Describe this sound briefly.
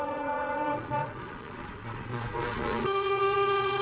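Truck air horns honking.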